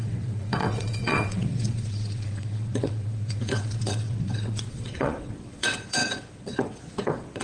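Metal spoon stirring spice into flour in a glass bowl, clinking and scraping against the glass; the clinks come thick and fast in the last few seconds. A low steady hum runs underneath and stops about four and a half seconds in.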